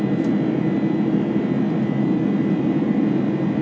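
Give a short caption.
Steady jet engine drone heard inside the upper-deck cabin of a Boeing 747-400 powered by four General Electric CF6-80C2B1F turbofans. It holds an even level throughout, with a thin steady high tone over it.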